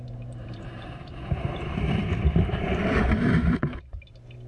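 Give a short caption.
Aquarium water heard through an underwater camera housing: a steady low hum with surges of gurgling, rushing water, and scattered sharp knocks and clicks as the housing is moved and bumps against the tank decor.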